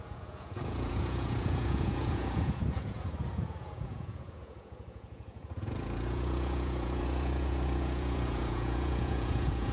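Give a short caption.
Honda Cub 125 cc single-cylinder motorcycle engine and exhaust while riding, the note rising and falling with the throttle.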